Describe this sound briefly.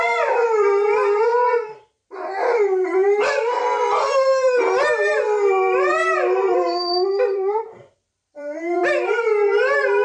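Two Alaskan malamutes howling together in long, wavering calls that rise and fall in pitch, broken into several phrases by short pauses.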